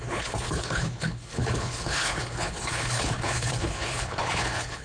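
Crumpled kraft packing paper rustling and crinkling unevenly as it is handled and lifted out of a cardboard box, with a few sharper crackles.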